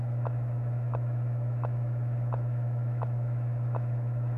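Steady low electrical hum, with faint, evenly spaced ticks about every 0.7 seconds.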